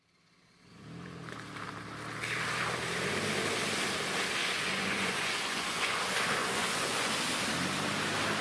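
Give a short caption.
Mitsubishi Pajero Sport's engine running under load through deep mud, its note rising and falling in stretches, over a steady hiss of tyres churning and spraying mud and water.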